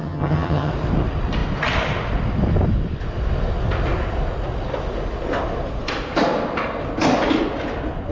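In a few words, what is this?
bicycle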